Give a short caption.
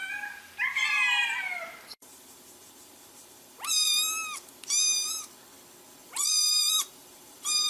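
Domestic cats meowing in a series of short calls. First come several gliding calls.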